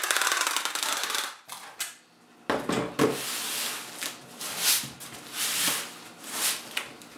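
Packing tape being pulled off a pistol-grip tape gun across a cardboard box seam: a continuous rasping screech for about two seconds. After a brief break come further irregular tape pulls and scrapes of tape and hands on the cardboard.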